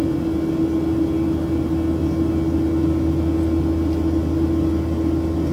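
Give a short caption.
Steady cabin drone of a Boeing 737-700 climbing after takeoff: its CFM56-7B24 turbofans and airflow heard inside the cabin as a low rumble under a steady hum, unchanging throughout.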